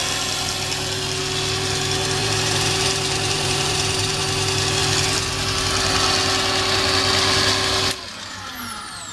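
Grinder motor spinning a printer stepper motor that is being used as a generator, running with a steady hum and whine. Near the end it cuts off suddenly and a falling whine follows as it spins down.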